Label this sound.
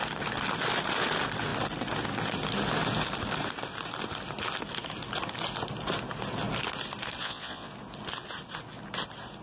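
packing wrap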